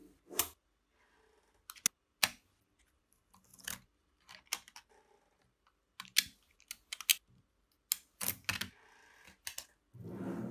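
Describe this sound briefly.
Small magnetic balls clicking and clacking as slabs of them are pressed together, snapped on and set down on a table. The sound is an irregular string of sharp clicks with short rattling scrapes between them.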